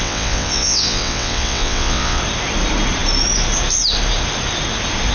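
Steady high insect buzz, with a short sweeping bird call about half a second in and a louder one about three and a half seconds in, over a low rumble.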